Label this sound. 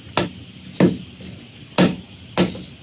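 clay slapping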